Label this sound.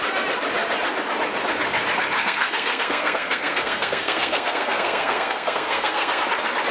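train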